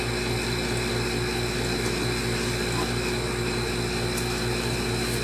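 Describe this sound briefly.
Steady background hum and hiss with a low buzz.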